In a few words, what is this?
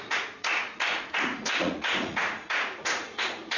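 hand clapping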